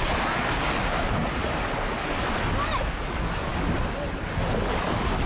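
Small waves washing up on a sandy beach, with wind buffeting the microphone; the sound cuts off suddenly near the end.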